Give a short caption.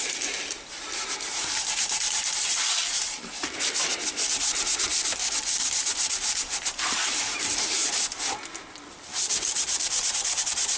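Non-woven abrasive hand pad scrubbed fast back and forth against the steel axle shaft, cleaning the shaft's bearing seat. It comes in several bursts with short pauses.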